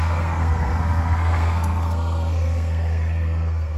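Crawler bulldozer's diesel engine running steadily, a deep drone, while the machine clears a hillside. It drops away abruptly a little over three and a half seconds in.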